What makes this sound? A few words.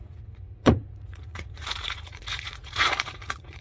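card pack wrapper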